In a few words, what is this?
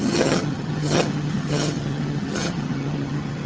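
noodle slurping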